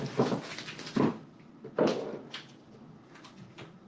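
Plastic comic-book bags and cardboard backing boards being handled: a run of short crinkles and rustles in the first two and a half seconds, then fainter handling noise.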